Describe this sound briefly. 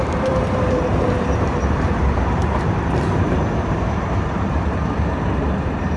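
Electric street tram passing close by on its rails.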